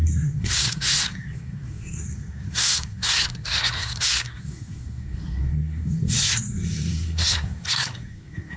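Short hissing spurts from an aerosol can of fogging oil sprayed through a straw onto the pivot points of a retractable RV step, about a dozen bursts, some in quick pairs or threes.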